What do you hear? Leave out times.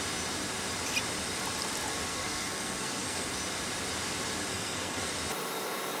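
Steady hiss of room background noise.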